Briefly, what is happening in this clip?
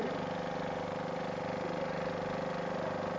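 An engine idling steadily as a constant low hum, with faint voices now and then.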